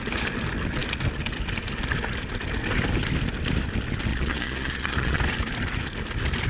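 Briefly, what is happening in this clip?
Electric mountain bike ridden over rocky dirt singletrack: a steady rumble of tyres on loose stones, with the bike rattling and knocking over bumps throughout.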